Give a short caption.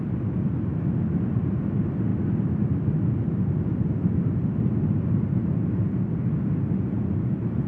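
Ocean surf breaking on a sandy beach, heard as a steady low wash of noise with no single wave standing out.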